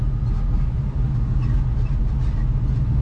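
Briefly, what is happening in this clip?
Steady in-cabin drone of a 1973 Ford Mustang Mach 1 cruising at road speed: the 351 V8 and the tyre noise make a deep, even rumble.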